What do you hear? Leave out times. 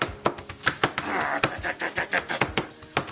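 A large serrated knife chopping jalapeño and habanero peppers on a cutting board.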